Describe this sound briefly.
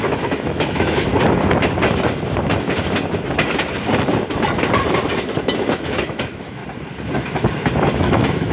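Passenger train running along the track, heard from beside the coach: a steady rush of wheel and wind noise with constant fine clattering from the wheels over the rails.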